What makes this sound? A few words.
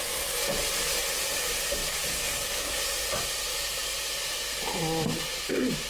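frying food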